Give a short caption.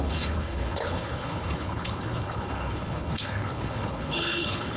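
People eating rice by hand: chewing and wet mouth sounds, and fingers mixing rice on metal plates, with a few sharp clicks scattered through, over a low steady hum.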